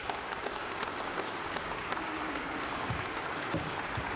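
Large audience applauding steadily at the end of a speech, many hands clapping together in a big hard-floored hall.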